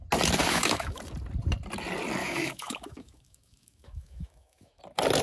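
Water splashing and sloshing in a plastic tub as small toy cars drop into it. There is a short quiet spell in the middle, and another sudden burst of splashing near the end.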